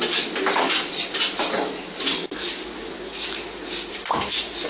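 A knife scraping the peel off cassava roots in a few short strokes, then a quieter stretch with one sharp knock about four seconds in.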